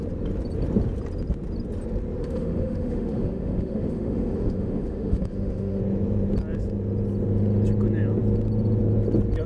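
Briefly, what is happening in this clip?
Jeep Cherokee XJ's 2.1 L four-cylinder turbodiesel heard from inside the cab, pulling under load.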